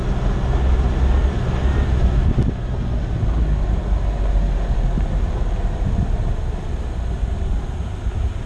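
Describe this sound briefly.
Wind buffeting the microphone over the steady low rumble of a 4x4's engine and tyres crawling along a rocky, gravelly riverbed track.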